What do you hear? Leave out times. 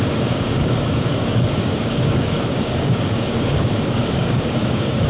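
Heavy rain pouring onto a car, heard from inside the cabin as a steady rushing noise whose loudness wavers slightly.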